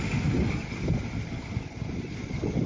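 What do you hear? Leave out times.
Bricks being laid by hand: occasional short knocks of brick and trowel, with voices in the background.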